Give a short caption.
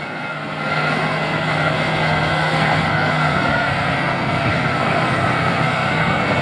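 The Caterpillar 3208T turbocharged V8 diesel of a White 4-225 Field Boss four-wheel-drive tractor runs steadily under load while pulling a chisel plow through the field.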